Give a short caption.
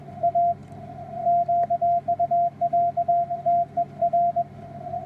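Morse code (CW) signal on the 160-metre amateur band, heard through a software-defined radio receiver: a steady beep keyed on and off in dots and dashes throughout, over a faint steady hum and band hiss.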